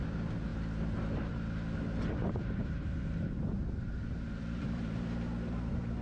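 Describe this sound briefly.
Engine of a park tour train running steadily, a constant drone that holds the same pitch throughout.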